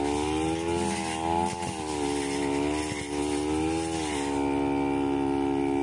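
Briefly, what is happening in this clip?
Backpack brush cutter engine running at high speed, its pitch sagging and recovering again and again as the blade bites into thick grass.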